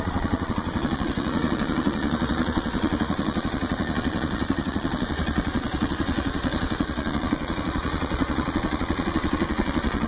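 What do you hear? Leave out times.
Quad bike engine idling steadily at close range, with an even, rapid firing pulse.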